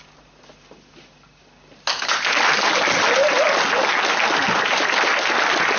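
Audience applauding at the end of a talk, breaking out suddenly about one and a half seconds in after a quiet moment and going on steadily.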